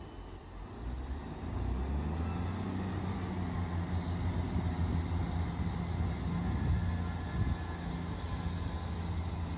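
A Class 158 diesel multiple unit pulling away from the platform, its underfloor diesel engines running under power with a steady low drone.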